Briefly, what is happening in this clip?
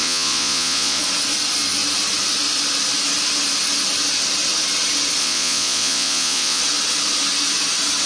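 Band sawmill cutting lengthwise through an old teak log: a steady high hiss of the band blade in the wood over the even hum of the saw.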